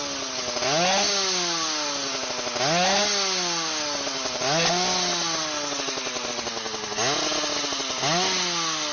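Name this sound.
motorcycle engine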